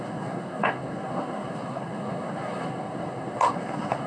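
Light clicks and taps from a fountain pen and its cap being lifted out of a presentation box and set down on a table: three short ones, the sharpest near the end.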